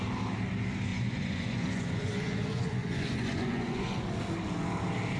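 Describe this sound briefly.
Several street stock race cars running together at racing speed, their engines merging into a loud, steady drone whose pitch rises and falls.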